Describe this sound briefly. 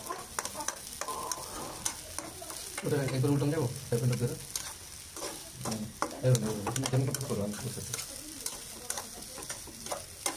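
Spatula stirring and pressing mashed potato bharta in a frying pan on the heat, with repeated scrapes and taps against the pan over a steady frying sizzle.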